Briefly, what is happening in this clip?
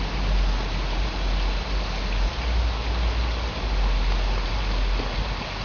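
Steady outdoor hiss with a low rumble, typical of wind on the microphone.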